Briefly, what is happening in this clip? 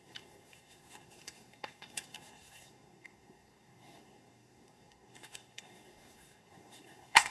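Hard plastic handling noises from a motion-sensor alarm unit turned over in the hand: scattered light clicks and rubbing.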